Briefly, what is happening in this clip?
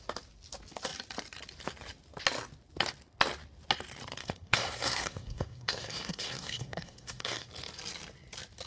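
A hockey stick blade scraping and clacking on concrete while stickhandling a plastic street hockey ball and pucks.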